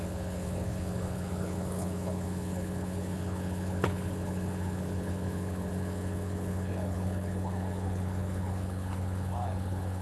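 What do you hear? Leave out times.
Air pump of a trailer-mounted pneumatic mast running with a steady low hum as the telescoping mast extends.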